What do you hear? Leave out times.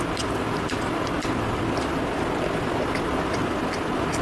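A person eating chicken curry by hand and chewing: small wet mouth clicks and lip smacks scattered irregularly over a steady background hiss.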